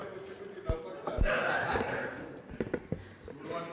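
A handful of sharp knocks close to the Speaker's desk microphone, the loudest about one and a half seconds in and a quick cluster of three near the end, over low talk and chuckling.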